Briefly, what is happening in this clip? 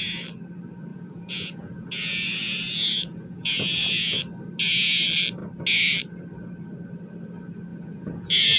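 A male superb dog-day cicada buzzing loudly in irregular bursts. A long burst opens.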